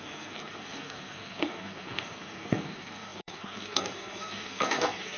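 Sliced onions and spice powders sizzling steadily in hot oil in an aluminium kadai, with a few short clicks of a steel slotted spoon against the pan as they are stirred.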